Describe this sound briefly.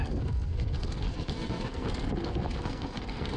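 Cannondale mountain bike juddering and rattling over a bumpy stone path: a dense low rumble with rapid, irregular clatter throughout, shaking like a jackhammer.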